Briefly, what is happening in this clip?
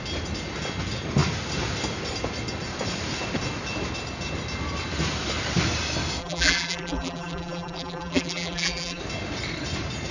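Freight train's tank cars rolling by on the rails, a steady rumble of wheels on track with brief high-pitched wheel squeals several times.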